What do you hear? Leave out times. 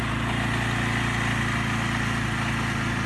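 CFMOTO CForce 600 ATV's single-cylinder, liquid-cooled engine running steadily while riding at a moderate pace, its note shifting a little now and then as the throttle changes.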